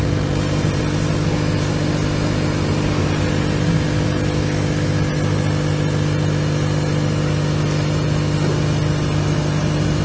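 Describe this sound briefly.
Aquarium pump humming steadily with a low buzz and no change in pitch.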